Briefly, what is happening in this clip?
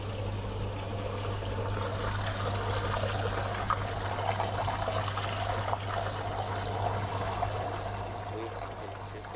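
Water running out of a bleed hose and splashing into a hydraulic bench's sump tank, over a steady low hum from the bench's running pump, while air bubbles are flushed out of the pipe-fittings rig.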